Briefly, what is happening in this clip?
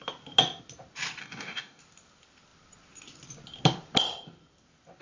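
Glass lid with a rubber sealing ring being fitted onto a small glass jar: a series of separate glass clinks and knocks.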